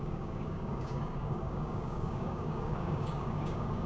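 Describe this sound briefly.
BN GTL8 tram running along the track: a steady low running noise of wheels and drive with occasional light clicks.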